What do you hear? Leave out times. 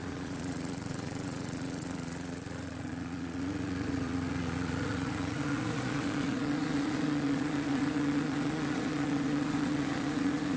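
Briggs & Stratton single-cylinder four-stroke lawn mower engine running at a steady speed, burning off the Seafoam cleaner that it was soaked with.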